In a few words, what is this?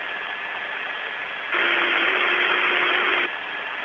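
radio static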